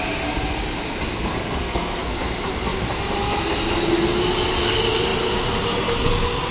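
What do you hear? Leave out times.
Keikyu 1500-series electric commuter train pulling out of the station and accelerating past at close range. Its traction motors whine in several tones that slowly rise in pitch, over the rumble of the wheels on the rails.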